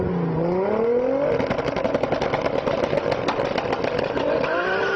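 Toyota Supra's engine and exhaust revving as the car pulls away: the note climbs over about a second and a half, then turns rough and crackling, and settles into a steady higher tone near the end.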